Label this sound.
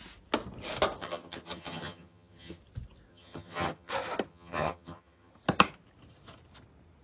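fork and container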